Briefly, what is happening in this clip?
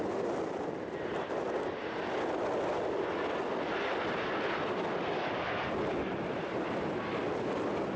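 Jet engines of an Airbus A320 airliner rolling out along the runway just after touchdown.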